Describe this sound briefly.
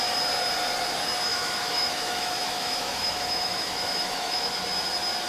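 Tirewell TW-7006 corded 1100 W stick vacuum cleaner running steadily: an even rushing of air with a constant high motor whine.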